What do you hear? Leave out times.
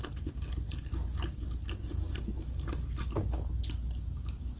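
Close-miked chewing of Spam, with many small wet mouth clicks and a few sharper clicks that stand out, the loudest late on. A steady low hum runs underneath.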